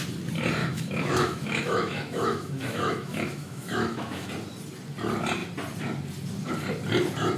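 Young domestic pigs grunting, a run of short grunts about two or three a second.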